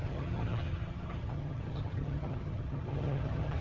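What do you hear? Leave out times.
Suzuki Jimny driving off-road: a steady low engine and road rumble with scattered knocks and rattles, and wind buffeting the microphone.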